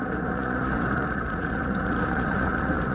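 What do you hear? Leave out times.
Engine of a small off-road vehicle running steadily as it drives over a rough dirt trail, with rattling over the bumps.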